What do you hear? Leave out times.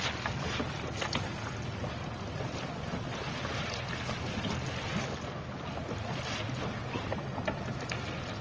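A small motorboat's engine running steadily at low speed, with wind buffeting the microphone and occasional water splashes against the hull.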